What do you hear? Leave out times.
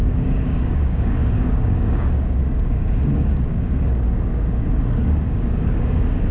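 A car driving at steady speed, heard from inside the cabin: a continuous low engine hum mixed with tyre and road noise.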